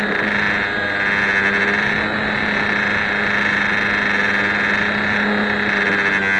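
Small electric motor and propeller of a HobbyZone Champ RC plane running steadily, heard close up from the plane's onboard camera, with a constant hum and the rush of wind over the airframe.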